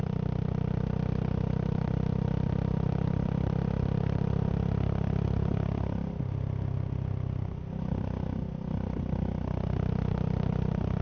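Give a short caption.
Honda CB350 H'ness's air-cooled single-cylinder engine and exhaust running on the road. The engine note swells and eases as the throttle is worked.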